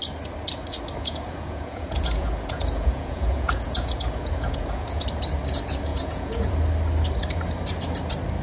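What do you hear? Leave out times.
Mice squeaking: irregular clusters of short, high squeaks and chirps over a low, steady rumble.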